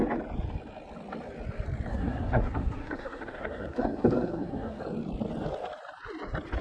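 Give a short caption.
Electric mountain bike ridden down a trail: wind buffeting the microphone over tyre rumble and rattling from the bike, swelling and fading unevenly.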